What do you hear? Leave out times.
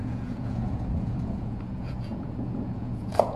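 Kitchen knife chopping long beans on a plastic cutting board.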